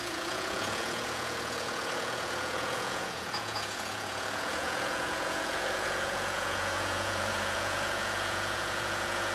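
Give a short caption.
ACE AF30D forklift running.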